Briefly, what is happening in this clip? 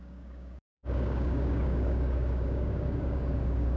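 John Deere 120 excavator's diesel engine running steadily while it works, loud and close.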